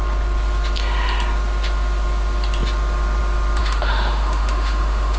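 Irregular, scattered clicks of a computer keyboard and mouse as text is typed into a table cell, over a steady low hum.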